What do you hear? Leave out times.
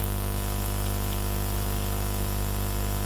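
Steady electrical mains hum, a low buzz with a stack of even overtones.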